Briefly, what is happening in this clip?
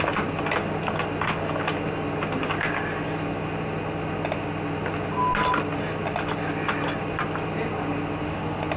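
Computer keyboard being typed.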